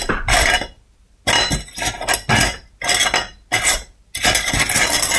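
Pieces of rough opal clinking and rattling against each other and the dish as fingers stir through the pile, in five or six short bursts with brief pauses between them.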